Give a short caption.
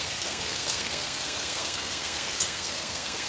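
Heavy rain pouring steadily on brick walls, paved ground and trees.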